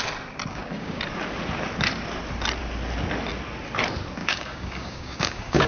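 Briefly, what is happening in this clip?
Inline skate wheels rolling and scraping on an asphalt rink, with many sharp clacks of hockey sticks scattered throughout.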